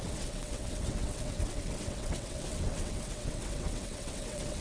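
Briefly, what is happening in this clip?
Electric suburban commuter train running at speed, heard at an open window.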